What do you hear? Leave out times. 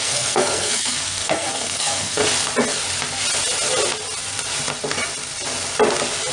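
A wooden spatula stirs fenugreek leaves, peas and potatoes in a nonstick pan over a steady sizzle of frying, with irregular scrapes and taps of the spatula against the pan.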